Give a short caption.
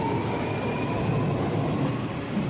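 Hanshin Railway electric commuter train running along the platform.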